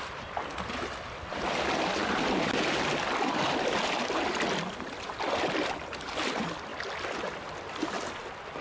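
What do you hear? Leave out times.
Irregular splashing and sloshing of water as a person wades barefoot through a shallow mountain river.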